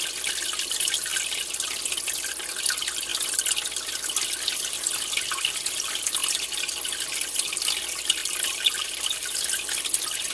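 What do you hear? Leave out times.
Aquarium water splashing and trickling steadily: a constant, even hiss of fine splashes with no pauses or changes.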